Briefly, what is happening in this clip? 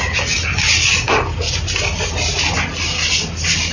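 Irregular clicks, knocks and rustling of people moving about close to a handheld phone, over a steady low hum.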